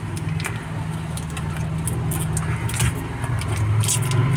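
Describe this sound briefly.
Plastic wrapper of an M-Seal epoxy putty stick crinkling and tearing in short crackles as it is peeled off by hand.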